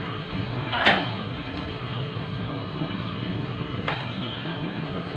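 Hand-pushed thermoplastic road-marking applicator at work: a steady low hum and hiss, broken by two sharp metal clanks, about a second in and again about four seconds in.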